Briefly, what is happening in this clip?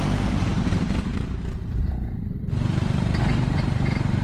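ATV engines running as the quads churn through mud and water.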